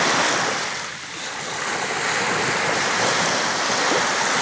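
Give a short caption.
Black Sea waves washing onto the shore.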